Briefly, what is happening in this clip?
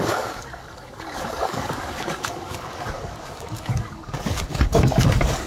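Water splashing and sloshing as a cast net holding a large fish is hauled up out of the water into a wooden boat.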